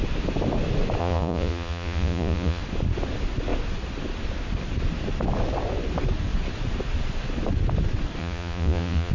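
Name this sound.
creek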